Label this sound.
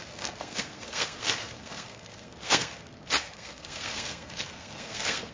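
plastic bag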